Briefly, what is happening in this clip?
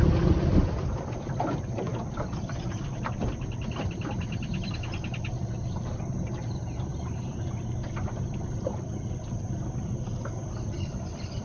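A boat motor runs steadily with water rushing past the hull.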